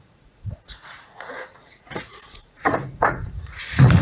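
Wooden cabinet panels being handled on a workbench: a series of short knocks and scrapes of wood on wood, with the loudest thump about four seconds in.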